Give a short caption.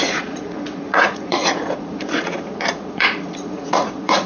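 A utensil scraping and clinking against a metal pot while thick, sticky coconut fudge is poured and scraped out into a baking tin, with irregular sharp clinks.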